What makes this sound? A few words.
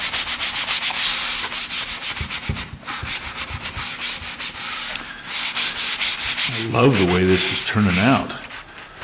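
sanding sponge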